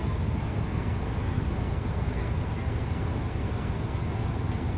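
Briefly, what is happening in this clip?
Inside the carriage of a Class 165 Networker Turbo diesel multiple unit: a steady low rumble from the train's underfloor diesel engine and running gear, with a few faint clicks.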